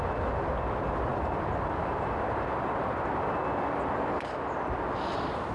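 Steady outdoor background noise: a dull, even rumble and hiss. A single sharp click comes about four seconds in, after which the noise is a little quieter.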